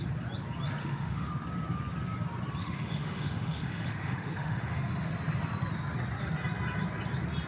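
Outdoor ambience: a steady low rumble, with small birds chirping in short quick runs, the main run about three seconds in.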